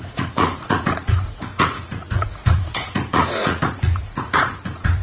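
Parrot feeding from a small bowl of seeds: sharp knocks and clicks against the bowl, unevenly paced at about two or three a second, each with a low thud.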